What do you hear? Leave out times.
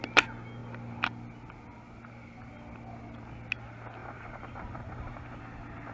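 Distant Piper PA-28R-201T Turbo Arrow passing overhead, its turbocharged piston engine and propeller giving a steady low drone.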